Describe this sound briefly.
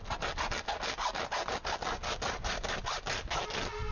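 Lumps of charcoal poured from a sack into an earth pit.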